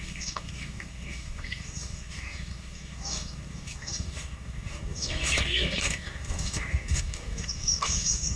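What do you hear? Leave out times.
Scattered light clicks and knocks from handling a plastic blender jar, its lid and a steel bowl, over a low steady rumble.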